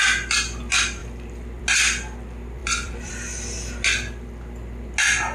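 Metal chopsticks clinking and scraping against a metal pot lid as noodles are served onto it: about seven sharp clinks, irregularly spaced.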